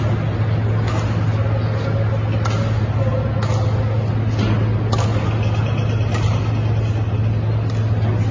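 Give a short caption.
Badminton doubles rally.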